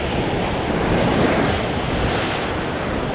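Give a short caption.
Heavy surf breaking and washing over a rocky shoreline, a steady rushing sea with small swells in loudness. Wind buffets the microphone.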